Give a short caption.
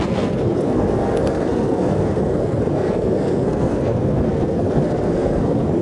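Steady wind rush over the microphone of a 2007 Triumph Sprint ST 1050 at road speed.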